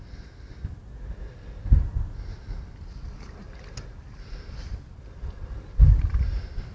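Waders squelching and sucking out of deep, soft mud as a man wades slowly, with two louder low squelches about two seconds in and again about six seconds in.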